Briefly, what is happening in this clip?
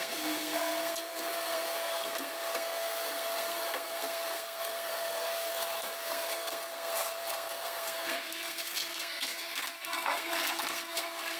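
Mini excavator with a hydraulic crusher jaw demolishing brick walls: a steady engine-and-hydraulic whine under the frequent crack and clatter of breaking masonry and falling debris.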